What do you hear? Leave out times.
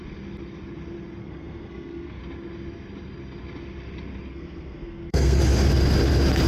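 Electric rack-railway train of the Gornergratbahn running.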